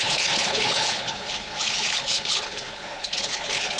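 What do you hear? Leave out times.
Construction-site ambience: an engine runs steadily, with irregular bursts of clatter from the work.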